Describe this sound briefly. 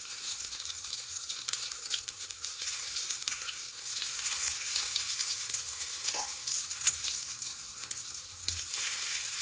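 Beaten egg omelette frying in oil in a nonstick pan over a lowered flame, with a steady crackling sizzle. A few light taps and scrapes of a fork against the pan are heard as the omelette is folded.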